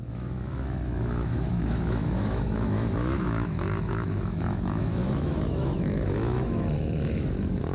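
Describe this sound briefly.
Honda CRF450X's single-cylinder four-stroke engine working under constantly changing throttle, the revs rising and falling.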